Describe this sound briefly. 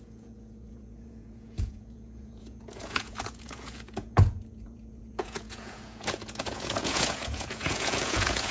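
Zip-top plastic freezer bags holding frozen meat crinkling and rustling as hands open and handle them.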